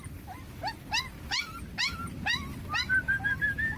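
Puppy whining in short, high-pitched yelps, about two a second, with one longer, steadier whine about three seconds in.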